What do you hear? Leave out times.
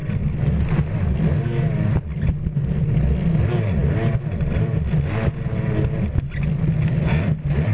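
Stand-up jet ski engine at racing speed, heard from the craft's bow: its note rises and falls again and again as the rider throttles on and off through the turns, over the rush of water spray.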